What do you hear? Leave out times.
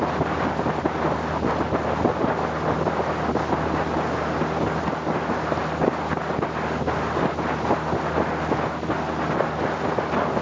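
Motorboat engine running at a steady cruising speed, a constant drone, mixed with a rushing hiss of water and wind.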